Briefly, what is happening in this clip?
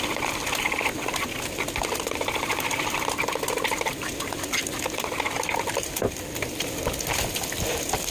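Bacon sizzling and crackling in a nonstick frying pan as a plastic spatula moves the pieces around, with a few sharper clicks.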